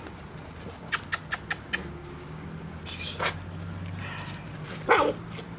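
Black German Shepherd puppies at play: a quick run of sharp clicks a little over half a second in, then a single short puppy yelp that falls in pitch about four and a half seconds in, over a low steady hum.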